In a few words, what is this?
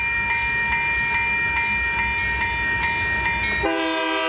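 train horn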